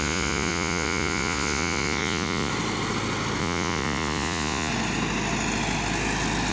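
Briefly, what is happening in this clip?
Massey Ferguson tractor's diesel engine running steadily under load while pulling a tillage implement through dry soil.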